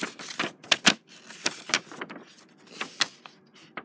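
Hands handling the phone and a large paper sheet: an irregular run of clicks, taps and rustles, the loudest about half a second in, thinning out near the end.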